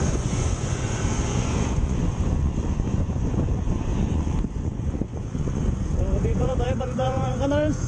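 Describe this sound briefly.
Yamaha motor scooter's engine running under way, with wind and road noise over the microphone.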